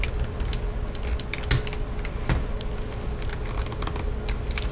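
Small flathead screwdriver prying at the plastic screen bezel of a Samsung laptop: irregular small clicks and ticks of plastic, with one louder click just under two seconds in.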